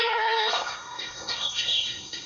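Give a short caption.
Village roosters crowing several times.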